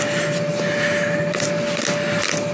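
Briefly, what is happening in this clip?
Many sharp, irregular clicks and snaps of a pointed hand tool picking and cutting through the old welt stitching of a leather boot as the worn sole is stripped off.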